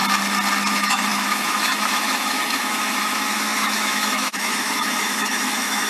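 Countertop blender running at speed, blending milk, ice and fresh strawberries into a milkshake: a steady motor noise with a low hum, dipping for an instant about halfway through.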